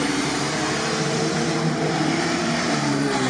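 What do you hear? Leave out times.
UAZ off-roader's engine revving hard under load as it pushes through a flooded mud rut, over a rush of churned water.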